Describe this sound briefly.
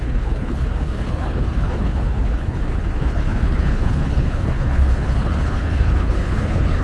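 Steady city road traffic: a continuous low rumble of cars and buses going by.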